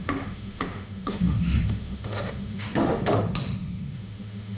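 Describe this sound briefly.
A steel spoon stirring and scraping chopped onions and garlic frying in oil in a stainless steel kadhai, in repeated strokes.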